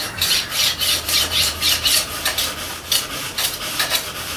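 Kitchen knife sawing back and forth through a compressed stack of pleated blackout blind, cutting it to length with short rasping strokes at about two to three a second.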